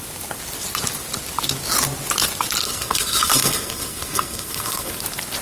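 A border collie biting and chewing raw quail: a few wet, crunching bites, clustered in the middle and loudest about three seconds in. The bites are hesitant, a single try at chewing before the dog gives up on the quail.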